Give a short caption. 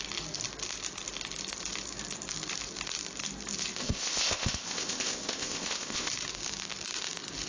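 Fresh curry leaves frying in a little hot oil in a nonstick pan, a steady crackling spatter with a spatula stirring through them.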